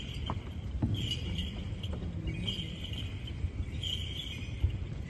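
Small bells on a swung Orthodox censer jingling in short bursts, one burst on each swing, about every second and a half.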